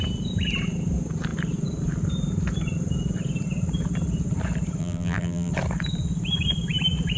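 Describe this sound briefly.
Birds chirping.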